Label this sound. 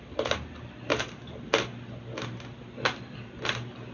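chewing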